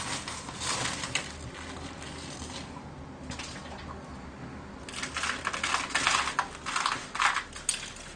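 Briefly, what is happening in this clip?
Hands scooping gritty potting substrate off a sheet of newspaper and working it into a plastic plug tray: crunching grit and rustling paper, in two spells.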